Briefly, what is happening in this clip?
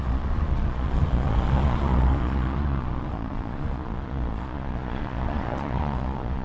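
Outdoor street ambience dominated by road traffic.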